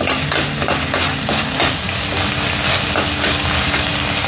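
Chopped garlic sizzling in hot oil in a wok while a spatula stirs and scrapes it; several quick spatula strokes in the first two seconds, then a steady sizzle.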